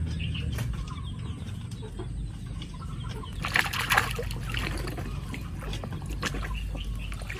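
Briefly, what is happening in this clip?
Chickens clucking intermittently in the background over a low steady rumble.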